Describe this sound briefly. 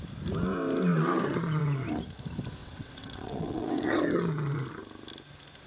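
Male African lions roaring.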